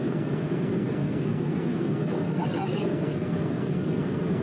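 Airbus A220's Pratt & Whitney geared turbofan engines at climb power, heard as a steady, even noise inside the cabin. A brief high voice cuts in a little past halfway.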